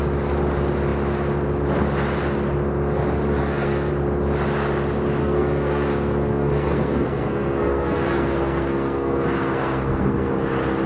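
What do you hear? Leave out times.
Outboard motor of a small skiff running underway.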